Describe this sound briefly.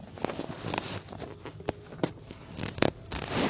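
Kittens moving about on a hard floor and being touched by a hand: scattered sharp clicks with short scratchy rustles and scrapes.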